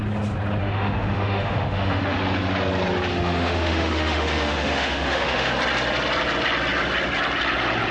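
Hawker Fury's piston engine and propeller running at display power as the fighter flies past overhead, the engine note bending in pitch as it passes about midway through.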